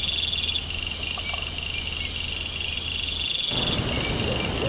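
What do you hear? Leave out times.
Night chorus of insects chirping, high and steady.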